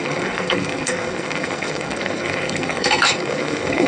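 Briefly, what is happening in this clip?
Balbacua beef stew simmering in a stainless steel pot on a gas stove, a steady bubbling hiss.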